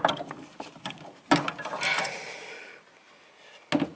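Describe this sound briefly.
Clicks, knocks and clinks of metal parts being handled as the old brake master cylinder is pulled off the brake booster.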